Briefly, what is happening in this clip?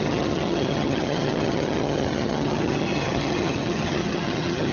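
CSX freight train of double-stack container cars rolling past close at hand: a steady, loud rolling noise of steel wheels on rail, with a faint high wheel squeal coming and going.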